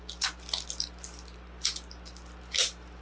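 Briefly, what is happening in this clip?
Model kit packaging crinkling and crackling as it is handled, in short irregular crackles.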